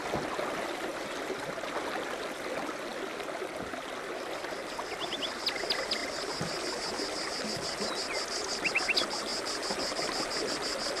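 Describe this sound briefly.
Small ripples lapping and trickling against a rocky pond shore, a faint steady watery wash. High, thin trills sound over it.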